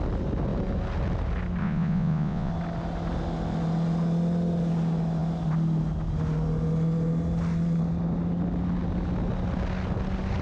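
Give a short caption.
Sport motorcycle engine running at steady cruising revs under heavy wind rush on the microphone.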